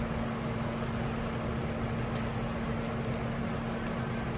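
Room air-conditioning unit running with a steady hum: one constant tone over an even rush of air.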